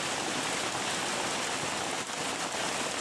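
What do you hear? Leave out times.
Heavy hail and rain falling: a dense, steady hiss peppered with sharp clicks of hailstones striking a car roof.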